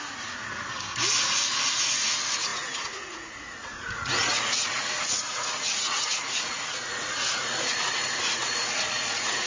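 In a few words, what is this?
electric blower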